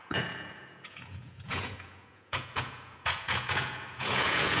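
Handling noises around a wooden marble run. A wooden block is knocked down onto the wooden track about a third of a second in. A scatter of sharp clicks of wood and glass marbles follows, and near the end comes a longer rattle as the toy dump truck loaded with glass marbles is moved, the marbles shifting in its bed.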